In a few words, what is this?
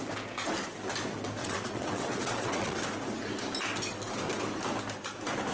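pigeon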